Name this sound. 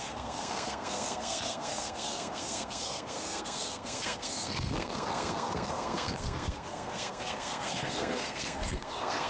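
rubbing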